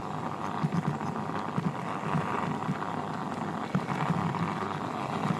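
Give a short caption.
G-scale garden model train running along its track, heard from on board: a steady rumble of the wheels and drive with many irregular clicks, and a faint steady tone underneath.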